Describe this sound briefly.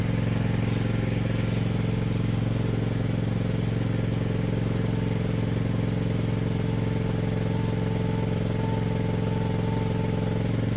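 Mach Pro MP15 mini excavator's engine running steadily while the new hydraulic thumb is worked.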